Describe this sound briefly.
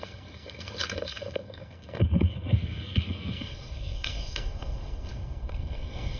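Handling noise of a camera being carried and set up.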